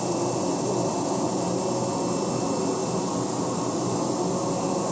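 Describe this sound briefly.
UV flatbed printer with Ricoh Gen5 printheads running while it prints: a steady whirring machine noise with a faint high whine.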